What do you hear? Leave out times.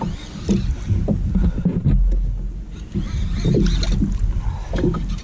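Water sloshing and slapping against a plastic kayak hull, with a low rumble of wind on the microphone and scattered knocks as the rod and reel are worked against a hooked fish.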